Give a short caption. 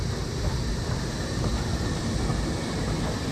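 BR Standard Class 4MT 4-6-0 steam locomotive 75069 and its coaches rolling past close by, a steady low rumble with scattered clicks of the wheels over the rail joints.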